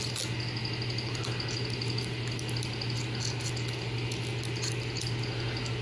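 A handful of faint, irregular small clicks and light scrapes of a metal lock pick being worked into a brass padlock's keyway under tension, over a steady low hum.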